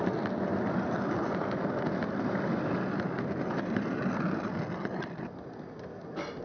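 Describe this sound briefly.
H0-scale model passenger train, a red electric locomotive hauling coaches, running along the layout track: a steady small-motor hum and the wheels rolling on the rails.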